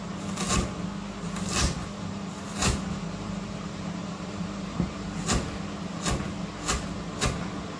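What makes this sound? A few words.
knife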